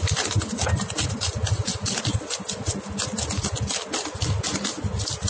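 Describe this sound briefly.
Instant coffee powder being shaken from a paper sachet into a glass: a fast, irregular crackle of ticks from the packet and the granules hitting the glass.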